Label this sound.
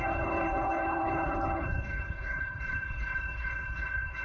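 train horn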